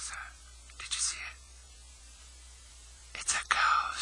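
A man whispering softly in a few short breathy bursts, the last one near the end louder, over a steady low electrical hum.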